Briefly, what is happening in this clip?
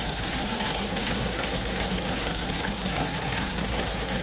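Inboard diesel engine of an Akerboom 38 motor boat idling steadily just after starting.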